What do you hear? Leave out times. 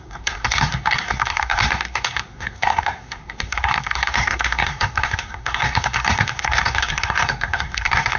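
Fast, continuous typing on an E-Dra EK368W V2 mechanical keyboard fitted with E-Dra custom red (linear) switches and PBT Cherry-profile keycaps, a dense patter of key strokes with a few short pauses.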